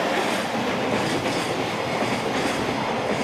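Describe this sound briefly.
High-speed container freight train passing through a station at speed.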